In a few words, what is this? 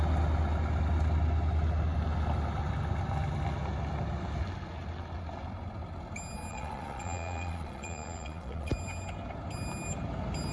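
diesel truck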